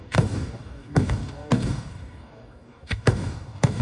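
Aerial firework shells bursting overhead: about six sharp bangs at uneven intervals, two of them close together past the middle, each trailing off in a short rumble.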